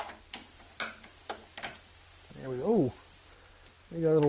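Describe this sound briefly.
Scattered light metallic clicks and ticks of a screwdriver and wrench working a stubborn screw on a steel footman loop mounted on a Willys MB jeep's body tub.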